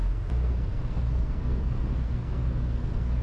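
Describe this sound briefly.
Wind buffeting the microphone on a boat under way at sea, a heavy uneven rumble over a steady rush of water along the hull.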